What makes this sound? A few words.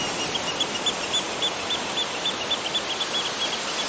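water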